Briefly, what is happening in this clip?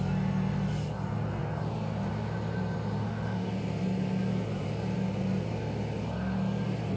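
Engine of a portable bandsaw sawmill running steadily.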